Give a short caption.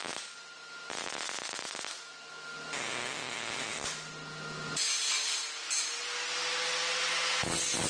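MIG welder (Millermatic 211) tacking the corners of a 16-gauge steel sheet.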